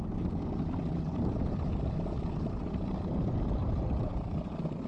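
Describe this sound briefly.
A motor on the small gigging boat running steadily: an even, low drone with no break.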